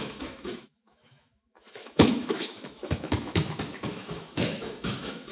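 Bare feet slapping quickly on foam gym mats during a sprint off the floor, with a hard thump about two seconds in. The slaps stop for about a second early on, then resume in a quick run.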